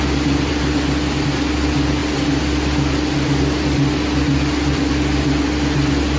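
Steady industrial hum and air hiss of an automotive paint booth, with robotic spray equipment working. A constant hiss sits under a steady mid-pitched hum, with a low drone that wavers unevenly.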